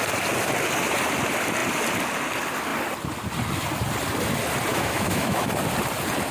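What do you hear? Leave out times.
Water rushing and splashing along a winding concrete water-slide channel under a rider's tube, with wind on the microphone.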